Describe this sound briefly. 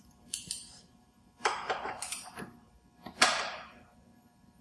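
Metal tools clinking and rattling as they are handled, in three short bursts.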